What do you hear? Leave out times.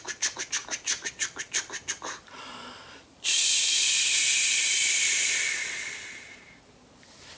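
A woman imitating a steam train with her mouth.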